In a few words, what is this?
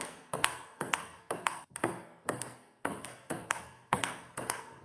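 ping pong ball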